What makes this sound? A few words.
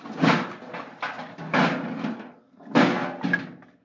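vehicle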